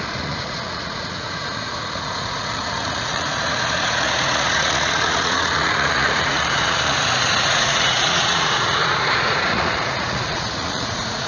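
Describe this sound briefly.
Vintage tractor engines running as a procession of old tractors drives past, a steady low engine drone that stays loud throughout.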